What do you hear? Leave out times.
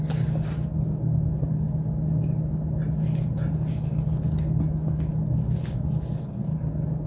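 Wet, squishy mouth sounds of someone chewing baby octopus, scattered soft clicks, over a steady low hum.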